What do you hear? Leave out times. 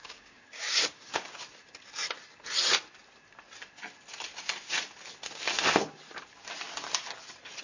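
Sharp, heavy competition chopper knife slicing through hand-held sheets of paper: a run of quick, irregularly spaced papery rips, with the paper rustling between cuts.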